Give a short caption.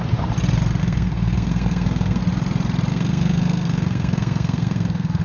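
125 cc petrol engine of a MOTAX ATV A-23 youth quad bike running steadily as it is ridden.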